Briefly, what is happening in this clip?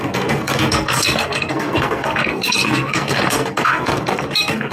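Many balls rolling and clattering down a TrixTrack marble run's wooden and plastic track, a dense unbroken stream of clicks over a steady rolling rumble.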